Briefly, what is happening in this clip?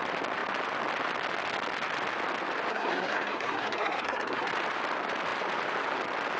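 Steady rush of wind over the microphone of a moving motorcycle, with engine and road noise underneath.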